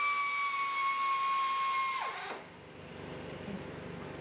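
Air ratchet with a 13 mm deep-well socket spinning off an exhaust manifold nut: a loud, steady high whine that sags slightly in pitch, then cuts off and winds down quickly about two and a half seconds in.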